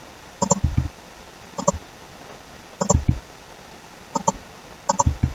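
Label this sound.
computer mouse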